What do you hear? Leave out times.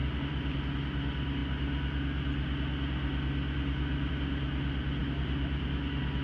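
A fishing vessel's engine running steadily: a loud, even, low drone that does not change in speed.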